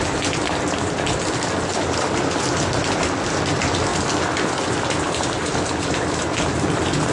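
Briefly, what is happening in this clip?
Steady rain falling: an even hiss packed with many close, sharp drop hits.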